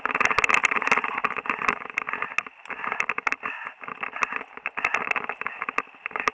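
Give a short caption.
Mountain bike riding over dirt singletrack, heard through a rider- or bike-mounted camera: continuous rattling and rushing noise with frequent small knocks from bumps in the trail, easing briefly a couple of times.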